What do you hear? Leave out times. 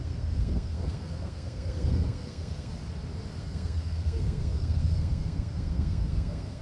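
Wind buffeting the microphone on the open deck of a vehicle ferry crossing choppy water, a low rumble that swells and eases in gusts.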